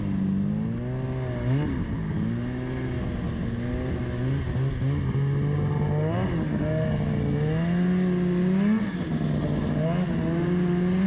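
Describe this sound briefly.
Polaris 600 Switchback snowmobile's two-stroke engine running under way, its pitch wavering up and down.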